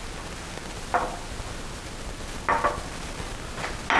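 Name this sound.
water tap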